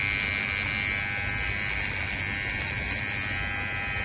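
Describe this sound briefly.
Kemei cordless electric hair trimmer running with a steady buzz as its blade is worked over chin stubble.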